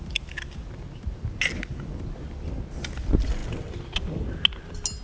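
Scattered light clicks and taps of an egg being cracked and emptied by hand into a plastic bowl, with a quick cluster of clicks near the end as a plastic bottle of sunflower oil is picked up.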